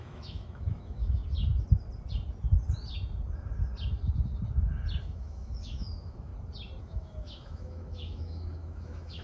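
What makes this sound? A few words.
bird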